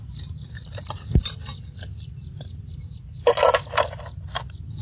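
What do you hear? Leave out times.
Raw blue crabs being handled and set down: their shells scrape and clack against a steel pot and a plastic plate, in two short bursts and a few clicks, over a string of low, irregular thumps.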